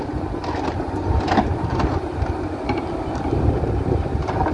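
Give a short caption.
Kubota KX91-3 mini excavator's diesel engine running steadily under load as it crawls up steel loading ramps, with irregular clanks and knocks from the tracks on the metal ramps.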